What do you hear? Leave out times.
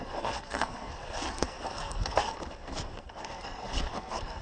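Mountain bike rattling and clattering as it rolls fast over a rough dirt forest trail, with many irregular sharp knocks from the bike over bumps and roots and a steady low rumble of wind on the microphone.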